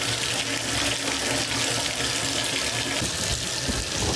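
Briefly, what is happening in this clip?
Bathtub tap running steadily into the tub while a French bulldog is washed.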